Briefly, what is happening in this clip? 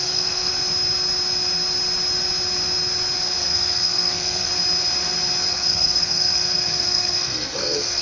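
Cordless drill driving a 1/4-20 combination drill-tap bit into the steel Jeep frame.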